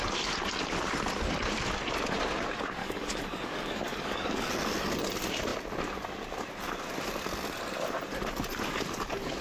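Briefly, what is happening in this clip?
Mountain bike riding down a loose, rocky trail: tyres crunching over stones, with constant rattling and knocking from the bike as it jolts over the rocks.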